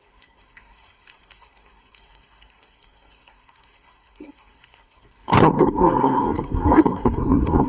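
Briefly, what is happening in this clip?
Underwater speargun shot: faint crackling water ambience.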